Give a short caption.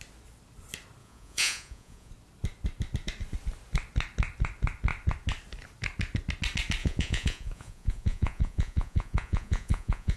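Makeup sponge patted rapidly against the microphone.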